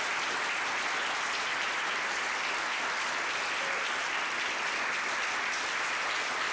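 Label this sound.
audience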